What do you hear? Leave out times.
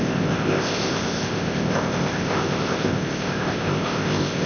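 Electric-hauled freight train of covered wagons and tank wagons rolling past, with a loud steady rumble of wheels on rail.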